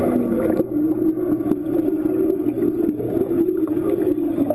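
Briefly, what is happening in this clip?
Underwater wet-welding arc heard through the water.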